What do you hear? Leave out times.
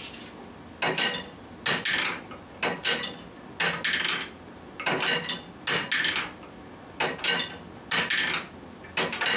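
Glass marbles running through a wooden single-rail escapement.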